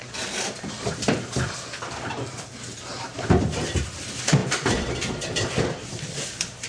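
Irregular knocking and clattering of things being handled and bumped, loudest about three and a half and four and a half seconds in, over a steady low hum.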